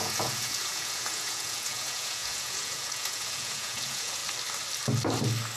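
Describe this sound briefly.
Sliced onions and potato pieces frying in oil in a non-stick kadai, a steady sizzling hiss, with a metal spatula scraping and knocking against the pan as they are stirred.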